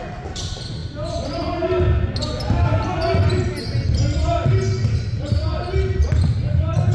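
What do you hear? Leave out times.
Basketball game in a gym: a ball bouncing on the hardwood and knocks of play, with indistinct shouting and chatter from players and bench, echoing in the large hall.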